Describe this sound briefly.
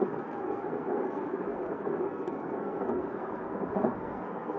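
Hankyu Kobe Line commuter train running, heard from inside the car.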